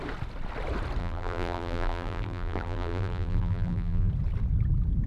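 Water sloshing and splashing as people wade in a river handling Atlantic salmon in nets, with wind rumbling on the microphone, heavier from about three and a half seconds in. Near the end there are sharp splashes as a salmon drops from a net into the water.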